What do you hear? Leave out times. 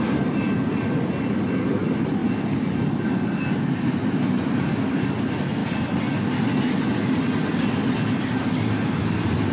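Double-stack intermodal container train rolling past at steady speed: a continuous rumble of loaded well cars' wheels on the rails.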